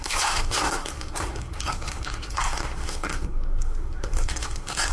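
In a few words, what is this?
card pack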